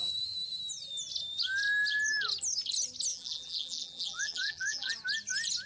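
Zosterops white-eye (pleci) singing: a rapid, high twittering of chirps, with a long level whistle about one and a half seconds in and a quick run of about six short rising notes near the end.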